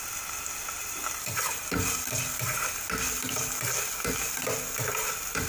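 Sliced onion and garlic sizzling in hot oil in a metal pot at medium heat, sautéing toward golden brown. From about one and a half seconds in, a utensil scrapes and knocks against the pot as they are stirred, about two or three strokes a second.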